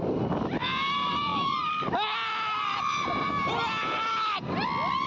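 Three long, high-pitched held cries from a person's voice, the middle one the longest, over the steady running of motorcycle engines and wind on the microphone.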